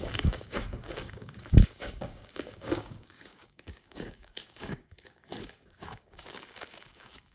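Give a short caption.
Hands squeezing, stretching and pressing a sticky slime packed with polystyrene foam beads (floam), giving dense crunchy crackling and sticky popping. It comes in bursts.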